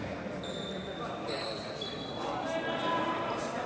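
Basketball game sound in an echoing gym hall: a sharp knock of the ball at the start, then thin high squeaking tones and players' voices.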